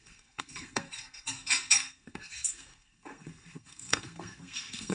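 Clinking and knocking of crockery, glass and metal tins shifting against each other while a hand rummages in a cardboard box and lifts and opens a small wooden box, with a cluster of clinks about a second in and more knocks near the end.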